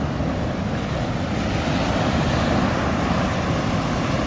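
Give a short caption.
Surf breaking and washing in the shallows, with wind buffeting the microphone.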